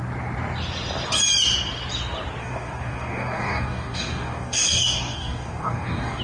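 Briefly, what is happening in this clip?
Birds chirping and calling, with two louder calls late on, over a faint steady low rumble.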